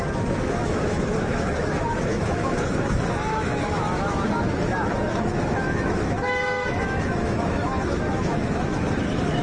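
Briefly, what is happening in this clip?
Busy street ambience of crowd chatter and traffic.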